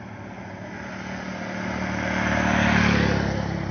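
A motor vehicle driving past on the road: engine and tyre noise growing steadily louder to a peak about three seconds in, then fading.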